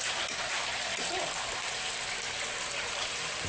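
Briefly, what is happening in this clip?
Food frying in a double-sided grill pan on a gas burner.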